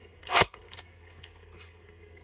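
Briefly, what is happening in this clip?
Crafting materials handled on a table.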